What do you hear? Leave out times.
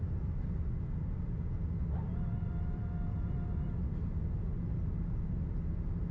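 Steady low roar of airflow and engines inside a Boeing 787-9 cabin on approach.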